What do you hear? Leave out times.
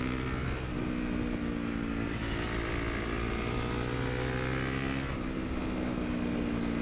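Honda CRF450R single-cylinder four-stroke engine through a Yoshimura RS-12 titanium exhaust under way, its pitch climbing and dropping again and again with the throttle.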